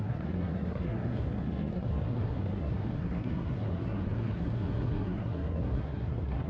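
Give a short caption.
Side-by-side rally car's engine running hard at speed, heard from inside the open cockpit over a dense rush of tyre and gravel noise. The engine note holds steady, drops back.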